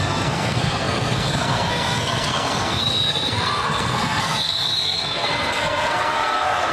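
Basketball game sounds: a ball bouncing on a gym floor, with a steady background of voices from players and spectators. A few short high squeaks come through in the middle.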